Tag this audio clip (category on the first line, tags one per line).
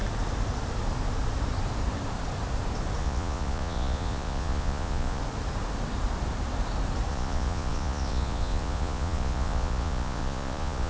Soundscapes > Nature
raspberry-pi
phenological-recording
field-recording
alice-holt-forest
weather-data
artistic-intervention
natural-soundscape
Dendrophone
data-to-sound
modified-soundscape
nature
sound-installation
soundscape